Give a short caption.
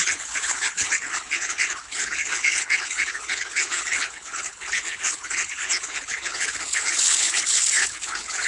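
A large flock of mallards on the water quacking and calling all at once, a dense, continuous din of overlapping voices.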